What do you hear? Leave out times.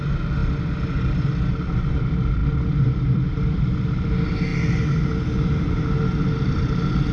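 Motorcycle engine running steadily at cruising speed, a constant rumble.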